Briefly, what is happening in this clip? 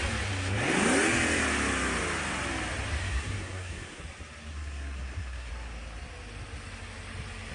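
BMW 540i's 4.0-litre V8 engine revved in quick blips, two or three in a row.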